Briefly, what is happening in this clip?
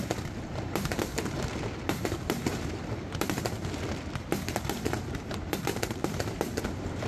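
Aerial fireworks display.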